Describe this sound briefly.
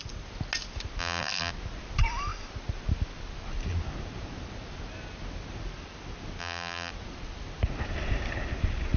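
Shotgun shots.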